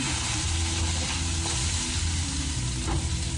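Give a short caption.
Burger patties and a sausage sizzling steadily on a flat-top steel griddle.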